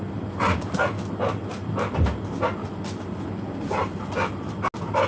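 American Bully dog panting steadily, about two breaths a second.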